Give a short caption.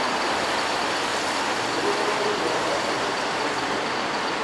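Tokyu Bus city bus driving past on a wet road, its engine running steadily under an even wash of traffic noise.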